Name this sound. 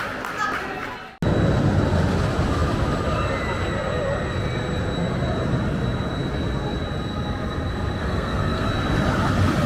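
amusement ride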